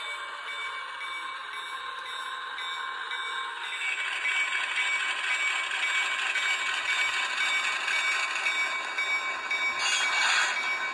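ESU LokSound decoder's diesel switcher sound playing through the small speaker of an HO-scale Athearn switcher as it moves: the engine sound runs steadily and gets louder about three and a half seconds in. Two short bursts of noise come near the end.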